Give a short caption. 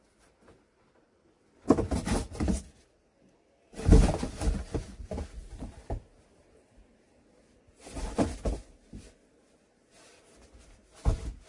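Two kittens play-wrestling, their claws scratching and scuffling on a foam board in irregular bursts.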